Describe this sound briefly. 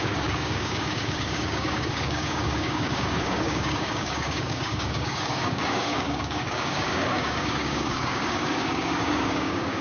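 Dirt-track race car engines running and revving, the pitch rising and falling as the cars pull out and circle the track on a first warm-up run.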